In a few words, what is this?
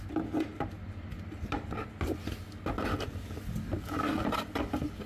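wrench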